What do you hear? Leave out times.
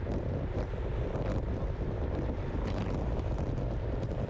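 Steady wind rush buffeting a bike-mounted action camera's microphone while riding at speed on a road bike in a group of cyclists.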